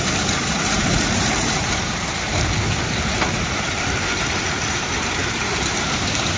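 Heavy hail pelting pavement, parked cars and a windowsill: a steady, dense clatter, with a few sharper ticks of stones striking close by.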